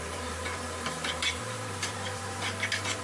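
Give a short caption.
Butter sizzling in frying pans on a gas stove, with steak in a cast-iron skillet and vegetables being stirred in a small pan; scattered sharp clicks and pops come irregularly throughout.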